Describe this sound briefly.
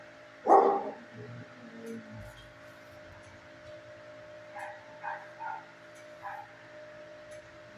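Dogs barking in a shelter kennel: irregular loud barks, some in quick pairs, with fainter barks between them, over a steady low hum.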